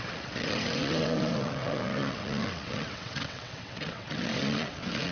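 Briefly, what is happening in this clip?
Quad bike (ATV) engines revving in bursts, the pitch rising and falling as the quads drive through a muddy creek bed.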